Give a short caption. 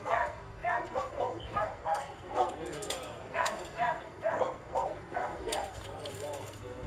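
A dog whining and yipping again and again over the murmur of people talking.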